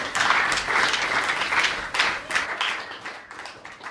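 Applause, dense at first, then thinning to a few scattered claps and fading out.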